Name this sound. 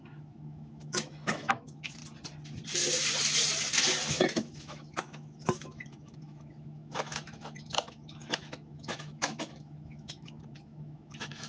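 water tap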